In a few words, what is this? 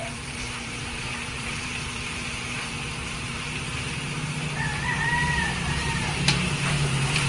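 rooster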